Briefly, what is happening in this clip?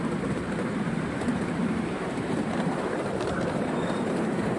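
Ride-on miniature steam railway train running along its track, heard from a passenger car: a steady running noise of wheels on rails with a few faint clicks.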